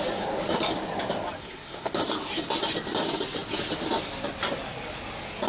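Metal ladle clanking and scraping against a wok as noodles are stir-fried, with repeated sharp knocks over a steady sizzle. One of the loudest knocks comes near the end.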